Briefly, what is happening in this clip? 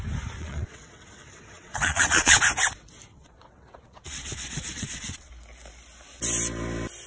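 Detailing brushes scrubbing foamy car surfaces in a run of short cuts.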